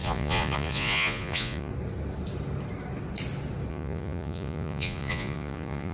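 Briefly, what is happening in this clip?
Eating sounds: chewing with scattered small clicks and taps of a fork against a plate, over a low steady hum.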